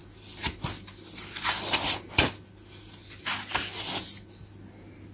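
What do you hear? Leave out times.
Pages of a paperback book being turned by hand.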